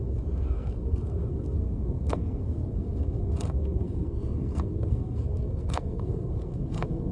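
Hollow-ground knife blade carving a green stick: a short, sharp snick as each cut bites into the wood, about one a second, over a steady low rumble.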